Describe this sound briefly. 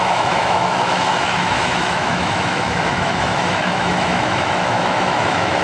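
Lockheed C-130 Hercules' four Allison T56 turboprop engines running as the aircraft rolls along the runway. It is a loud, steady propeller and turbine drone.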